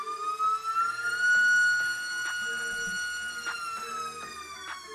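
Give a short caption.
iFlight XING2 2306 2555KV brushless motor spinning a three-blade 5-inch prop on a thrust stand through a throttle ramp.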